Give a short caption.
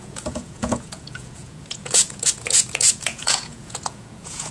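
Doll hair being handled and twisted by hand.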